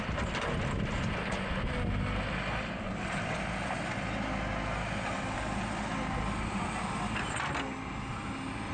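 Backhoe loader's diesel engine running steadily under load while the backhoe bucket digs into soil, with a few sharp knocks and clanks from the bucket and arm, the loudest about seven seconds in.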